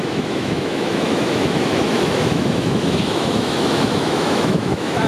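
Surf washing on the shore with wind buffeting the microphone: a steady, low rushing noise. A brief high cry is heard near the end.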